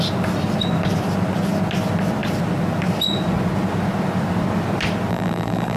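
Chalk tapping and scratching on a blackboard as an equation is written, with brief high chalk squeaks about a second in and again about three seconds in, and a sharp tap about five seconds in. A steady low hum runs underneath.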